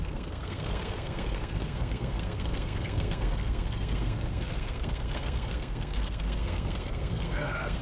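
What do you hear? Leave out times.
Heavy rain falling on a car's roof and windshield, heard from inside the cabin as a steady, dense hiss over the low rumble of the car driving on a flooded road.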